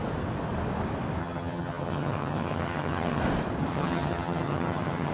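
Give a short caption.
Sea waves washing and surging, with wind buffeting the microphone.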